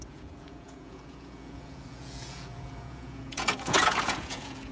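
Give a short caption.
Handling noise from a phone carried on the move.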